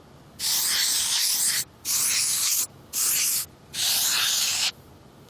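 Four scratchy strokes like a marker drawing lines on a board, each half a second to a second long, as the four sides of the vowel-chart quadrilateral are drawn in.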